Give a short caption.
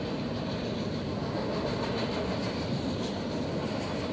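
Freight train of autorack cars rolling past, a steady, unbroken noise of wheels on rail.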